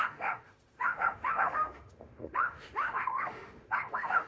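Small dogs barking and yipping in a string of short, quick calls, several in a second, in runs that go on throughout.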